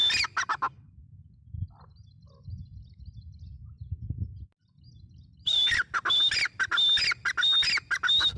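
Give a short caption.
Grey francolin calling: three bouts of a rapid run of repeated loud call notes.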